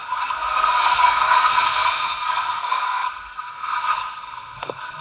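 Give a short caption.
Skis sliding and scraping over groomed artificial snow on an indoor slope, a continuous rasping hiss.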